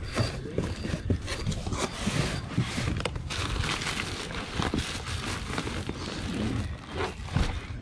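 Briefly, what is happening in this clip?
Plastic packaging rustling and crinkling as a headlight is unpacked from a cardboard box: a poly mailer bag is handled and pulled out.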